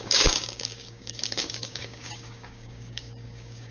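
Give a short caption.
Hands tearing open a hockey card pack's shiny wrapper and crinkling it as the cards are pulled out.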